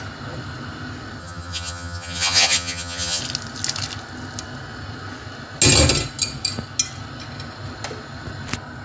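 Wet squishing and light splashing as pieces of boiled beef tripe go into a pot of broth, in soft patches, with one sharp knock about five and a half seconds in and a few small clicks after it.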